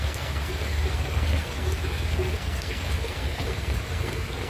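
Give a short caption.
Steady rain falling on leaves and wet ground, with scattered single drops ticking sharply. A low rumble runs underneath.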